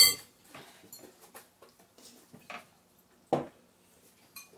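Glass bowls and drinking glasses handled on a table: a louder clatter right at the start as a bowl is set down, then scattered light clinks and knocks, with one sharper knock about three seconds in.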